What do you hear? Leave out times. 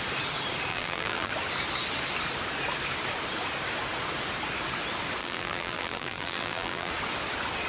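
Forest ambience: a steady hiss like running water or light rain, with birds calling at intervals, short high chirps and a few quick trills.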